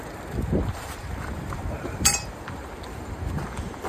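Wind buffeting the microphone, with one sharp metallic clank about two seconds in as a bicycle frame just hauled out of the water is handled and set down.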